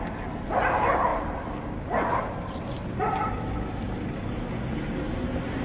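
A dog barking four times, about a second apart, then falling quiet about three seconds in, over a steady low background noise.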